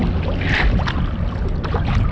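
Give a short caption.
Wind rumbling on the microphone.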